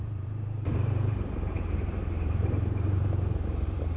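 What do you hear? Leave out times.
Rented motor scooter's small engine pulling away, its hum rising in pitch as it picks up speed.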